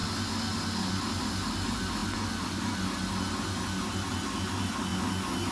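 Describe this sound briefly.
MINGDA MD-4C FDM 3D printer running a print: a steady whir of its cooling fan and stepper motors as the print head travels back and forth.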